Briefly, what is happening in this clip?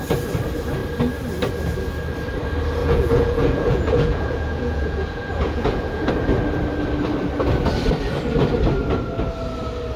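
Seibu 2000 series electric commuter train running on the rails, wheels clattering over the track.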